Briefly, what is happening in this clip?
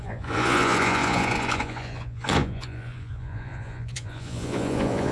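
Sliding patio door rolling along its track.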